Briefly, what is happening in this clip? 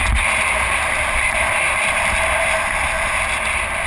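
Mountain bike ridden fast along a dirt singletrack: a steady rushing of wind and rolling tyres, broken by a few sharp knocks as the bike hits bumps in the trail.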